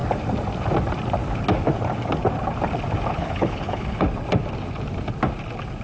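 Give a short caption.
Underwater lava eruption: a steady low rumble with frequent crackles and pops throughout.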